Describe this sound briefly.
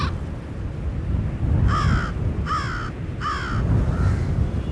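A crow cawing.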